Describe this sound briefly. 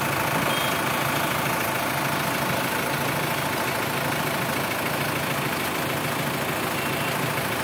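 Tractor diesel engine running steadily behind a PTO-driven wire-rope winch.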